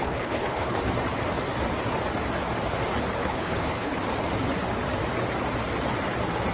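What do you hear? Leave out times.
Rushing water of a river waterfall and rapids, a steady, even noise.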